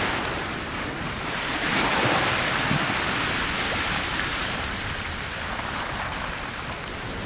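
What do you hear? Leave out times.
Ocean surf: waves breaking and washing up the shore.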